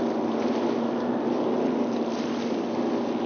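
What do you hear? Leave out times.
Racing powerboats' Holden 253 4.2-litre V8 engines running on a warm-up lap, a steady engine drone with the pitch rising several times as the boats are revved.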